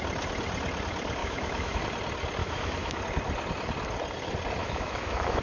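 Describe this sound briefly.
Motor vehicle driving along: steady low engine and road rumble.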